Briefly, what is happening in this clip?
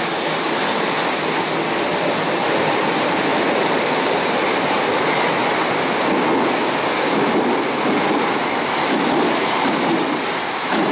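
Berlin U-Bahn F-type train running through a station, a loud rumble that builds as it comes alongside.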